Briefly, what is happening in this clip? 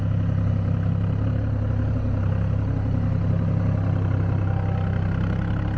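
Engine of a Czechoslovak UNC-060 skid steer loader running steadily while it lifts and carries logs.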